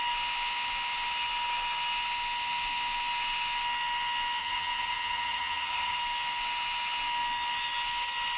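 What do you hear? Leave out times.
Wood lathe running with a steady motor whine while a hand-held turning tool cuts a small mahogany chess piece, giving repeated bursts of hissing scraping.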